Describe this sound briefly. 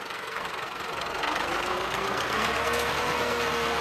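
Diesel tractor engine running and revving up and down as its front loader lifts and tips manure into a spreader trailer, with a few sharp clanks.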